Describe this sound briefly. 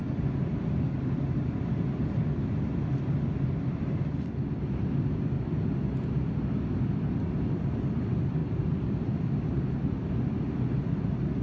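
Steady cabin noise of a Boeing 787-9 in flight, heard from inside the cabin at a window seat over the wing: an even, deep rush of airflow and engine noise with a faint steady hum above it.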